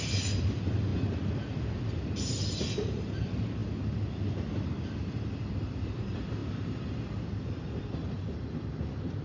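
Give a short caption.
Intermodal freight cars carrying trailers and containers rolling past: a steady low rumble of steel wheels on rail.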